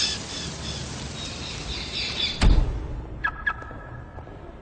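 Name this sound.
bird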